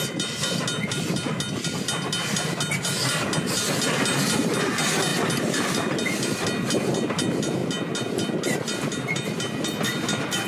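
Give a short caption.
1872 F class saddle-tank steam locomotive hauling its carriages past, with a rapid, regular beat and rail clatter throughout.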